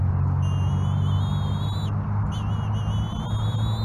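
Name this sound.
bald eagle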